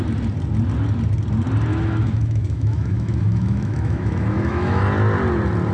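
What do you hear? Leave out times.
Drag cars making a quarter-mile pass, among them a cammed LT1 small-block V8 Camaro. First comes engine revving in rising-and-falling blips.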